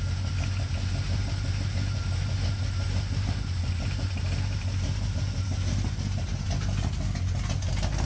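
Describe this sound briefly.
1987 Chevrolet K10 pickup's carbureted engine idling steadily. It is warming up on its first run after a blown head gasket was replaced.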